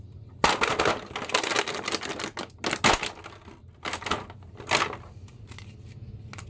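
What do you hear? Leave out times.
Plastic blister packaging and a cardboard toy box being handled and opened by hand: crinkling plastic and crackle, with runs of quick sharp clicks.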